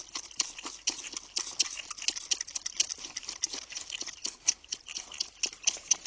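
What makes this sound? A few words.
goat kid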